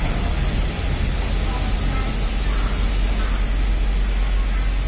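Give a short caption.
Freight train pulling into a station behind a diesel-electric locomotive.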